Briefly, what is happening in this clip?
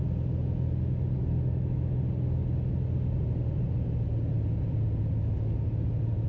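Beechcraft Bonanza V35's six-cylinder piston engine and propeller droning steadily, heard from inside the cabin in flight.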